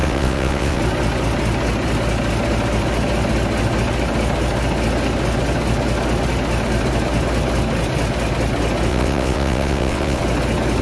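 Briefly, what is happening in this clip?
Isuzu 6BG1 inline-six diesel engine, freshly semi-overhauled, being started: a brief click.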